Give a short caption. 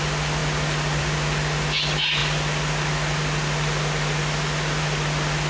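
Eurasian eagle-owl chicks giving short, hoarse hissing begging calls.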